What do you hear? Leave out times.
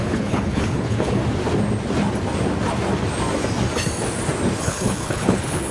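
Freight cars of a Norfolk Southern coal train rolling past close by: a steady rumble of steel wheels on rail with clicking over the rail joints.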